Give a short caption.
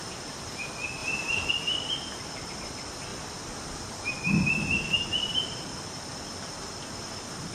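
Outdoor nature ambience.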